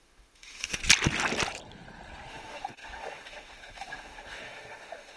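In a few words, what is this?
splash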